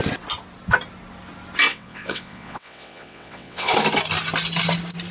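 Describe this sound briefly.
Metallic clanks and clicks of hand work on a gearbox slung from an engine crane by a ratchet strap and chain.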